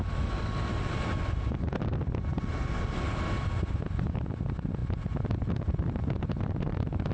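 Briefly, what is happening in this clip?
Heavy wind buffeting a camera microphone as a rider speeds down a long, fast zip line, a steady loud rush with a faint high whine coming and going.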